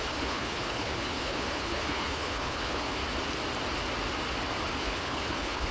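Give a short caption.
Heavy rain pouring down, a steady, even hiss.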